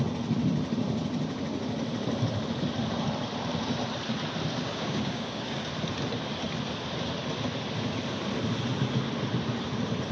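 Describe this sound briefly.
Ride-on miniature live-steam train under way, with the steady running noise of the cars rolling along the track.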